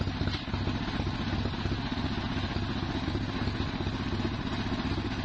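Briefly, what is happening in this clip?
Homemade engine-driven circular saw bench ripping a green mahogany log lengthwise, the engine and spinning blade running steadily through the cut.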